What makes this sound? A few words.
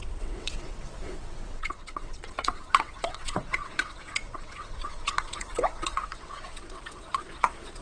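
knife chopping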